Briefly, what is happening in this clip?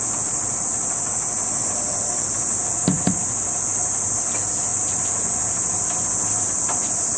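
A steady, high insect drone runs throughout without a break.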